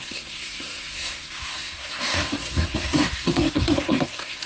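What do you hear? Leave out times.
A knife cutting through the fat and meat of a pig carcass.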